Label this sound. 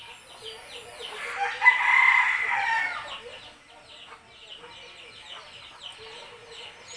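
rooster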